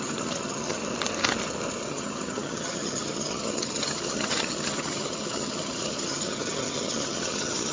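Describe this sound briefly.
Chicken pieces sizzling as they fry in a small pan on a gas camping stove.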